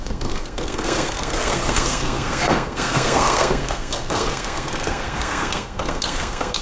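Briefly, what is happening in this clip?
Hand brayer rolling printing ink on an ink slab: a faint, tacky rolling hiss with a few light clicks of handling.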